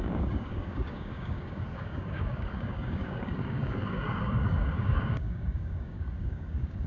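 Alaska Airlines Boeing 737 jet airliner landing, its engines heard as a distant rumble and hiss, with heavy wind buffeting on the microphone. The jet sound cuts off suddenly about five and a half seconds in, leaving mostly low wind rumble.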